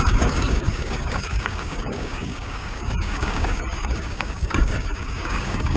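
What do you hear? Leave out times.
Downhill mountain bike descending a rocky dirt trail: tyres crunching over dirt and loose stones, the bike rattling and knocking over bumps, under a steady low rumble of wind on the microphone.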